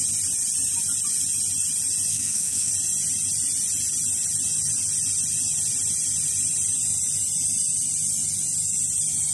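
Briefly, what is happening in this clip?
Steady hiss of compressed air blowing from a CO2 laser cutting machine's air gun, over a low steady hum of the machine's fans and pumps.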